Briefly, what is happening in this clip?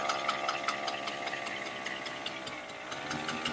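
Electric motor of a converted VéloSolex moped whining steadily as it drives the front wheel, with a regular light knocking from a rubbing brake.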